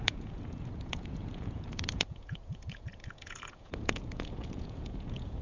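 Wood campfire crackling, with sharp pops scattered irregularly throughout over a steady low rumble.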